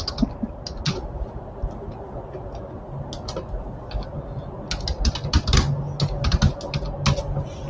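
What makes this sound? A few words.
computer keyboard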